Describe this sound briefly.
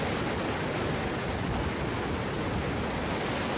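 Sea waves breaking and washing up on the beach.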